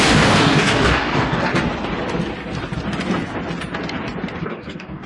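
Thunderclap from a very close lightning strike: a sudden, very loud crack that then rumbles and crackles away over several seconds.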